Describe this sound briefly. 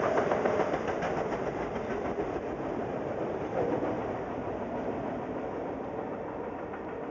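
Freight train of tank cars and covered hoppers rolling past, a steady loud noise of steel wheels on the rails.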